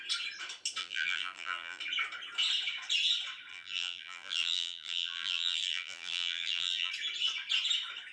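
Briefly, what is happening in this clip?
Several pet budgerigars chattering without pause, a dense mix of chirps and sharp squawks.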